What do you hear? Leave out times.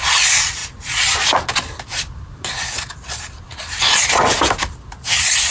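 Stiff, paint-coated paper pages of a mixed media art journal being handled and turned one after another by hand.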